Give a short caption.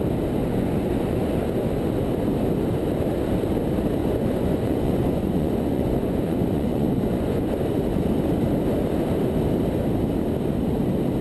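Wind rushing over the microphone of a bicycle-mounted camera during a fast downhill descent: a loud, steady low rumble.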